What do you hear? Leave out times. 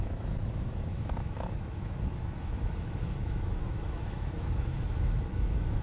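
Medical helicopter running on the ground with its main rotor turning: a steady, loud low rumble of turbine and rotor.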